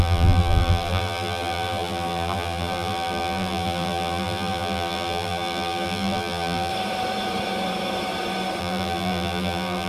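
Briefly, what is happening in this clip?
Diesel locomotive idling with a steady hum and several fixed tones.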